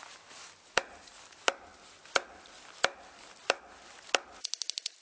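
Wooden baton striking the spine of a CRKT Seismic folding knife to drive it through a very hard oak log: seven sharp whacks about two-thirds of a second apart. Near the end, a rapid run of sharp clicks, about ten a second.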